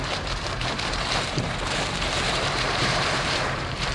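Rain falling on a moving car, with the car's steady low rumble underneath.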